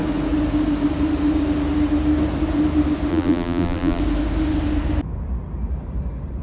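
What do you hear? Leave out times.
MBTA Red Line subway train: a steady hum.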